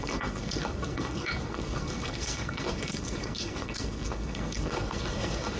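Eating at a table: scattered short clicks of a spoon and fingers against plates and bowls, mixed with close chewing of crispy fried pork belly. The sharpest click comes about one and a half seconds in.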